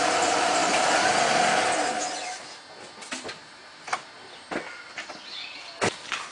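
A steady mechanical running noise with a hum, which fades away about two seconds in, followed by a few scattered clicks and one sharp knock.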